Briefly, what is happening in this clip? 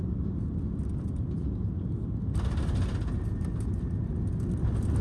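Cabin noise of an Airbus A340-300 on final approach: the steady low rumble of its four CFM56 engines and the airflow.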